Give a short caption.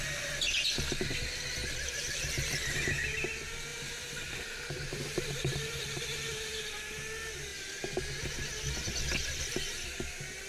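Electric go-kart motor whining, its pitch climbing and dropping as the kart speeds up and slows for the corners.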